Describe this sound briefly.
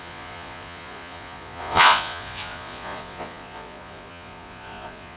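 Baseball bat hitting pitched balls.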